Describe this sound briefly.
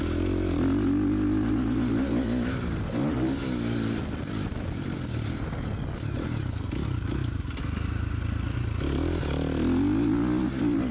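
Dirt bike engine heard from the rider's chest, revving up and falling back again and again as the bike accelerates and shuts off through the corners, over a steady rush of wind and track noise.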